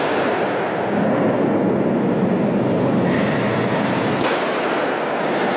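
Two sharp cannon-shot reports from an RC model Sherman tank firing, one at the start and one about four and a half seconds in, over a continuous rumbling, clattering running noise of the model tanks.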